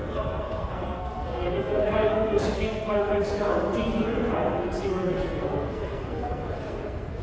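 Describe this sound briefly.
Indistinct voices talking in a large echoing gym hall, over a steady low background din, with a few short clicks.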